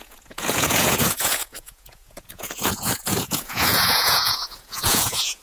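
Leaves and twigs rustling and crunching in several irregular bursts, the loudest about three and a half seconds in.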